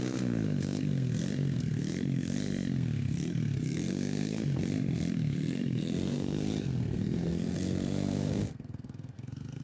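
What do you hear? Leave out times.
Small trail motorcycle engine running.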